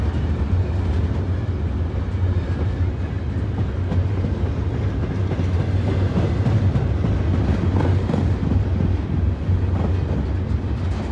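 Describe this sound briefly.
CN double-stack intermodal freight train rolling past close by: a steady rumble of container cars, with wheels clicking over the rail joints.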